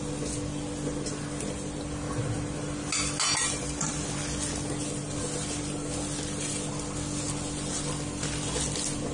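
Drumstick leaves and chopped onion being mixed by hand into wheat-flour dough in a stainless steel bowl, with three sharp clinks of steel dishware a little after three seconds in, over a steady low hum.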